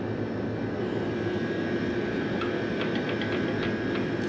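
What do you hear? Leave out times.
Steady whir of rooftop air-conditioning equipment running.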